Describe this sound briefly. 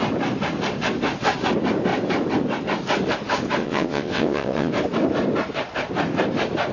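Nickel Plate Road 765, a 2-8-4 Berkshire steam locomotive, passing at speed with its exhaust beating in a fast, steady rhythm.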